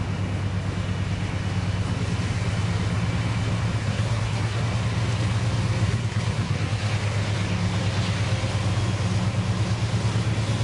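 Norfolk Southern diesel-electric locomotive's engine running under load as the coal train pulls away after a stop, a steady low drone that grows a little louder as the locomotive passes close by.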